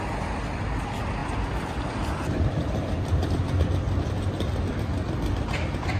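Steady low rumble of outdoor background noise, with a few faint clicks near the end.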